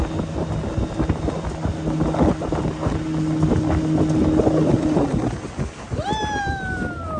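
Old gasoline outboard motor running steadily on a small aluminium boat, with wind buffeting the microphone and water noise; its steady note stops about four and a half seconds in. Near the end comes a long falling voice-like call.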